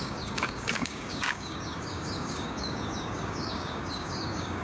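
Three sharp knocks in the first second and a half as a pole is struck against a tree trunk to knock a beetle down. Behind them a steady run of high, falling chirps, several a second.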